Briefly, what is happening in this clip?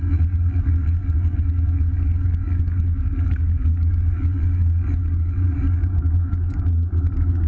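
Wind buffeting the microphone of a bicycle-mounted camera while riding, a loud, steady low rumble with road noise underneath.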